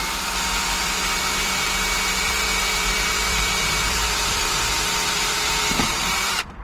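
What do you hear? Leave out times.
Cordless drill running a 3 mm bit for a pilot hole.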